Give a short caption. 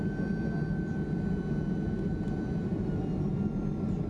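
Boeing 767-300ER cabin noise beside the wing engine: a steady jet engine rumble and rush with a constant hum and a thin whine that drifts up and down in pitch now and then.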